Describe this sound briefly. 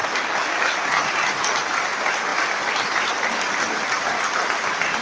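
Large indoor audience applauding steadily, many hands clapping in a dense continuous patter, the crowd standing in an ovation for a speaker.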